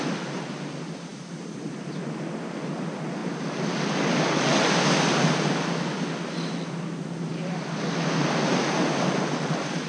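Surf breaking and washing up a sand beach, the rush of water swelling and fading three times.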